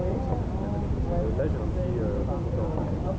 Dimanche à Vions près de la salle polyvalente lors de l'évènement code source proposé par bipolar. Quelques criquets dans l'herbe, les visiteurs et participants .
France métropolitaine, France, 18 September 2022, 14:50